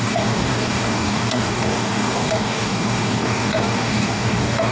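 A spatula clicking against a stainless steel pot as peanuts are stirred in oil, a sharp click about once a second, over a steady low hum.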